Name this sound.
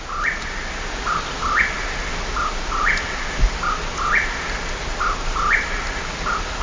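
bird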